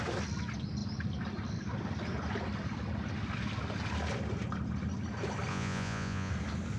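River water lapping and trickling at the bank, with light wind on the microphone and a steady low hum underneath.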